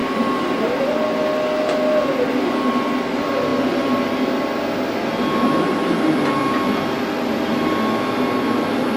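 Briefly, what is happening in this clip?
Pan and tilt stepper motors of a copy of a Martin 300 moving-head wash light whining as the head swings.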